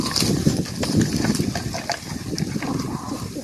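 Dry leaves and sticks rustling and knocking against each other as they are handled on the ground, with many scattered short clicks and crackles.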